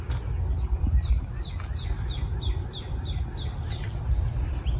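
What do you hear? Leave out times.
Eastern grey squirrel barking.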